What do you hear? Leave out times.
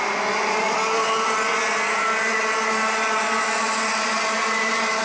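Several Rotax 125 cc two-stroke kart engines running at racing speed, their overlapping notes shifting in pitch as the pack goes through the corners and down the straight.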